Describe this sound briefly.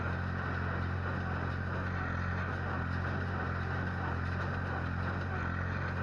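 Ursus C-360-3P tractor's three-cylinder Perkins diesel engine running steadily under load, driving a small square baler through the PTO while baling straw.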